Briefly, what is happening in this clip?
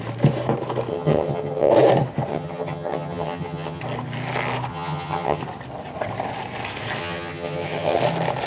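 Leather creasing, rustling and scraping as a sewn leather bag is worked right side out by hand.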